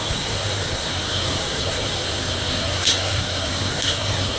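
Plastic parts of a deluxe-class Transformers Ratchet action figure being handled and twisted, giving two short sharp clicks about a second apart near the end, over a steady low hum.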